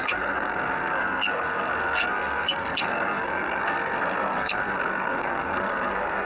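Steady hum of city traffic far below, with about seven short, high bird chirps scattered through it.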